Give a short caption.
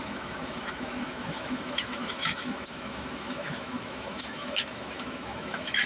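Clear plastic clamshell packaging being handled and worked open, giving short scattered clicks and crackles of stiff plastic.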